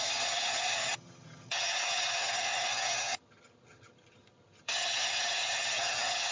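Benchtop scroll saw running and cutting thin plywood: a steady motor hum with the blade's rasping cut over it. It comes in three stretches of a second and a half to two seconds, each cutting off abruptly.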